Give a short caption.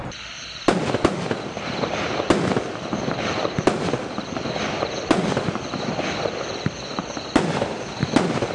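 Two Primed Pyrotechnics 1.3G barrage cakes firing.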